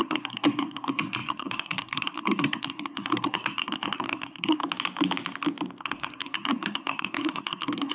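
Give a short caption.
Fast, continuous typing on a J-02 LE gasket-mounted mechanical keyboard with lubed Thic Thock Marshmallow V1 linear switches, a carbon-fibre plate and GMK Olivia keycaps: a dense, unbroken stream of key strikes.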